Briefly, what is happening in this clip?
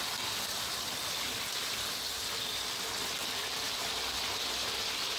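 Isan fermented pork sausages deep-frying in a wok of hot oil: a steady sizzle with scattered pops and crackles.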